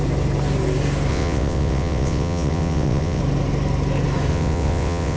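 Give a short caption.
Steady low drone of motor-vehicle traffic.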